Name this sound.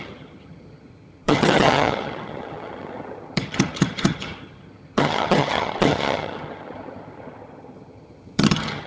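fireworks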